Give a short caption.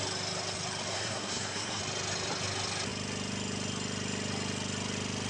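J. P. Sauer WP151L piston air compressor running steadily, a continuous loud machine noise with a low steady hum.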